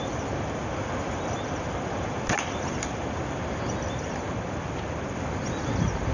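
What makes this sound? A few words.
rifle shot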